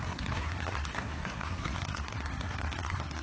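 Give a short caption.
Steady outdoor background noise with a constant low rumble and scattered faint ticks.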